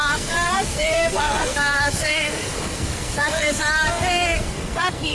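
Strong wind buffeting the microphone over breaking sea surf, with a high-pitched voice in short phrases over the top.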